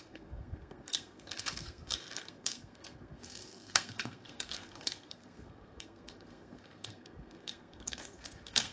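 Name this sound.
baby toy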